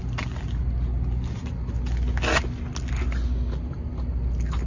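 Chewing a mouthful of crispy breaded chicken fries: scattered soft crunches and mouth sounds over a steady low hum.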